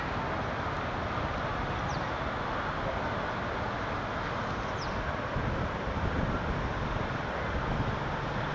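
Wind buffeting the microphone over a steady outdoor rushing noise, gusting harder in the second half. A few faint, short, high falling chirps come through three times.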